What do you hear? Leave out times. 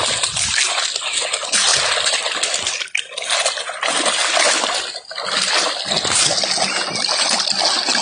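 Hound puppies splashing and sloshing through a shallow muddy puddle, water splattering as they run, wade and tussle.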